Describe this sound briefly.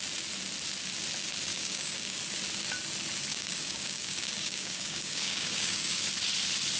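Thick marbled beef steak searing on a flat teppanyaki griddle.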